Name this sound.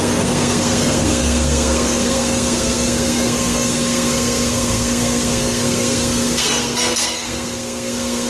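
car lift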